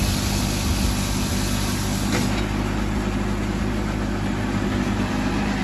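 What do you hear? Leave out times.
John Deere garden tractor's engine running steadily while its front rotary broom sweeps thatch from the lawn: a steady engine hum under a brushing hiss that swells and fades a few times as the tractor moves.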